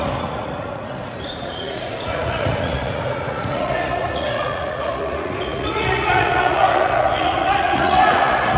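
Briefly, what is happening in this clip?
Basketball game sound echoing in a gym hall: a basketball dribbled and bouncing on the hardwood court, with players and spectators calling out.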